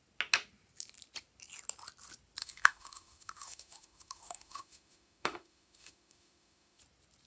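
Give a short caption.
Glossy slime being squished, stretched and folded by hand: sticky clicks, crackles and wet squelches in bursts, with quieter pauses between them.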